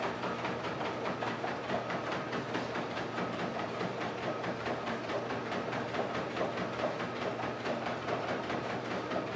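Spirit Fitness treadmill running steadily: a motor hum and belt hiss, with a fast, even patter from a small dog's paws trotting on the moving belt.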